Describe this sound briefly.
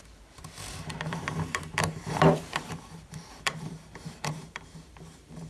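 Hard plastic toy figure being handled, its arm lifted and moved: scattered light clicks and taps.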